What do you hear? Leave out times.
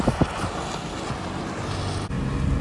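Vehicle cabin noise while driving up a rough dirt road: steady engine and tyre rumble.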